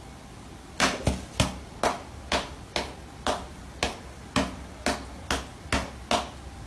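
A Bengal cat's paw patting against a person's open palm as it swats at the hand. It makes about a dozen sharp slaps, roughly two a second, that stop about six seconds in.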